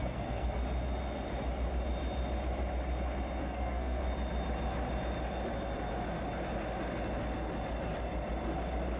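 GWR Class 57 diesel locomotive running slowly through the platform with its coaches, a loud, steady engine drone. A thin high squeal from the wheels sounds over it.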